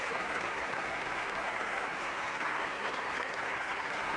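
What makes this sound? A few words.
applause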